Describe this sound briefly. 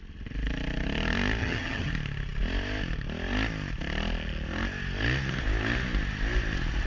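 KTM single-cylinder four-stroke motocross bike engine being ridden hard, revving up and falling back again and again as the rider works the throttle and gears.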